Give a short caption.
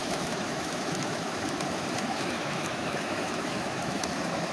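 Steady rush of a small, shallow stream running over a riffle.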